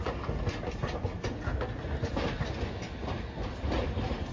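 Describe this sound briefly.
Hiroden 800-series streetcar rolling through a tramway junction, its wheels clattering over the points and crossings in irregular clicks and knocks.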